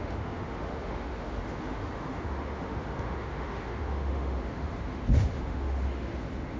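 Steady outdoor background noise with distant road traffic, broken by one sharp, loud low thump about five seconds in.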